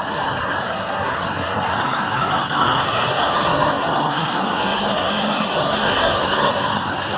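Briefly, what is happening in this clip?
Articulated lorries pulling away and driving past.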